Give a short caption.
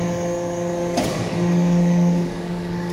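Hydraulic briquetting press running: a steady hum from its motor and hydraulic pump.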